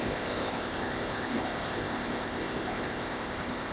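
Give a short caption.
Outdoor hillside ambience: steady wind hiss through the scrub with low rumbling on the microphone.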